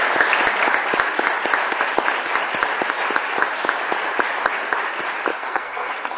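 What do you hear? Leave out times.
Audience applauding.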